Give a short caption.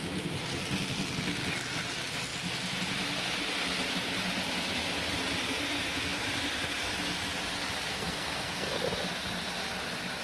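Model trains running on the layout: a steady whirr of motors and wheels on the track.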